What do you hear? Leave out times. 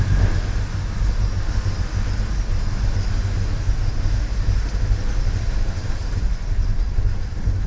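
1977 Chevrolet C10 pickup's engine running steadily just after a start, heard from inside the cab as the truck pulls away. The power steering and A/C belts are slackened, so only the alternator belt is driven.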